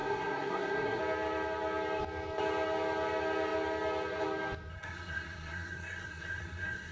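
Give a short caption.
Norfolk Southern diesel freight locomotive's air horn sounding for a grade crossing: three long blasts.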